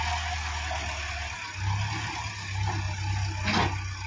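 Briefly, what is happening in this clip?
JCB backhoe loader's diesel engine running as it digs, its pitch and loudness rising and falling with the work.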